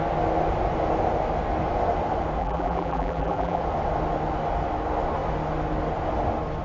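JNR 475 series EMU running through the Kurikara Tunnel, heard from the vestibule of motor car KuMoHa 475-42. The MT54 DC traction motors hum and the 19:80 gears whine as steady tones over constant wheel and rail rumble.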